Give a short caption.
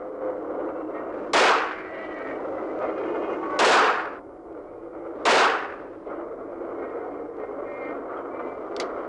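Seven single gunshots fired at a paper bullseye target.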